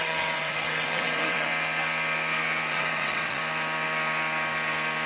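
A model aircraft's brushless electric motor spins its propeller at a steady speed, making a steady many-toned whine. The pitch changes just before the end.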